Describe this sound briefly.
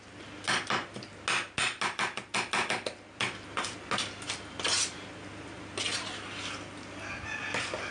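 Metal spoon clinking and scraping against a stainless steel pan while a soft, oily mash of roasted eggplant, tomato and pepper is stirred. There are irregular clinks.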